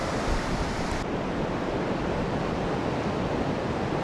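Steady rush of a river's whitewater rapids flowing over rocks.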